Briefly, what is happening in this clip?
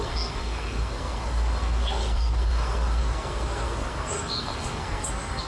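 Wind rumbling on the microphone in open grassland, with faint, short high chirps of distant small birds scattered through.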